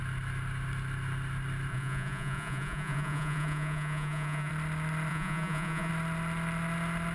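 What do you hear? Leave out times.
Kawasaki ER-6f's parallel-twin engine running at a steady cruise.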